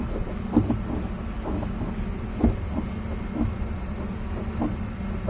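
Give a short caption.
Scattered small clicks and light knocks from hands working the generator's fuel tap inside its open compartment, over a steady low hum.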